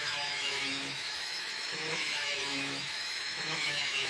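Handheld angle grinder running steadily with a high whine, its disc grinding along the edge of a thin wooden strip.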